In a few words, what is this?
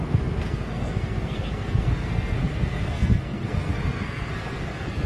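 motorcycle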